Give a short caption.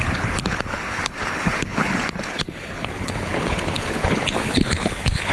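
Steady rain with wind on the microphone, and irregular crunching clicks of boots walking on a wet gravel driveway.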